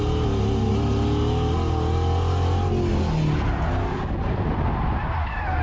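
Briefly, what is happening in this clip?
SN95 Ford Mustang drift car heard from inside the cabin.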